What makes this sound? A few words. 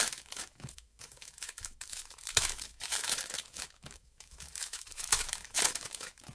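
card pack wrapper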